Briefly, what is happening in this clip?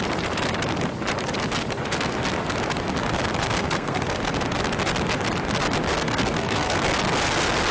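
Strong storm wind buffeting the microphone, with heavy wind-driven rain.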